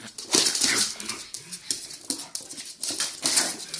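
A pug and a small dog playing rough: short dog vocal noises mixed with scuffling and scrabbling on a wooden floor, in irregular bursts.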